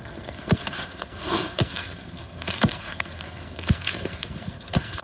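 A digging tool striking into the ground while a hole is dug by hand: five sharp hits about a second apart.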